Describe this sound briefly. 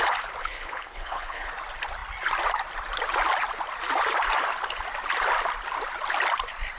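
Water ambience.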